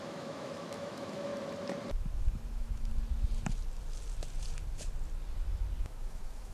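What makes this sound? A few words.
footsteps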